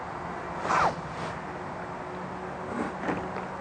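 Steady outdoor background noise with a faint low hum, and a short falling squeak about a second in.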